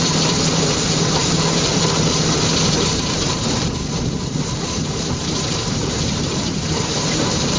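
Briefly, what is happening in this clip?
Fowler BB1 steam ploughing engine hauling a six-furrow balance plough on its wire cable: a steady hiss and rumble of working steam with a continuous low hum.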